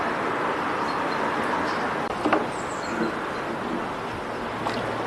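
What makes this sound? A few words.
ambience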